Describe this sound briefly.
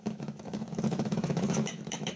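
Glass clinking and rattling against a hard surface. It starts with a couple of single clacks.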